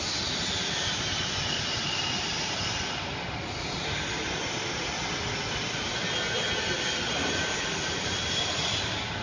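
Chiossi e Cavazzuti Forno Duo conveyor drying oven for printed T-shirts running: a steady rushing machine noise with a hiss that slides up and down in pitch.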